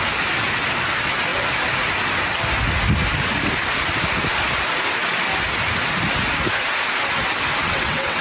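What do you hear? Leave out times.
Heavy rain pouring steadily onto a corrugated metal roof and running off its edge, a dense even hiss, with low rumbling swells now and then.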